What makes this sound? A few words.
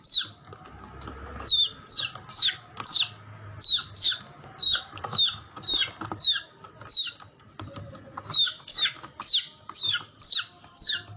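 chick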